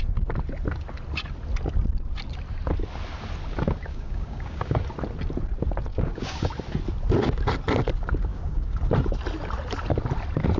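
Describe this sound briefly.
Wind on the microphone with small waves slapping and knocking irregularly against the hull of an inflatable PVC boat.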